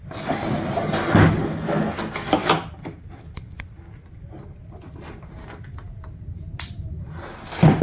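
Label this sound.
heat gun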